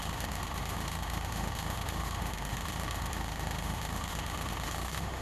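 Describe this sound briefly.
John Deere 510 tractor engine running just after a cold start.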